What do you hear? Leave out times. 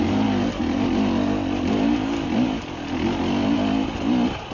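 Husqvarna TE300i two-stroke enduro motorcycle engine being ridden off-road, revving up and down with the throttle.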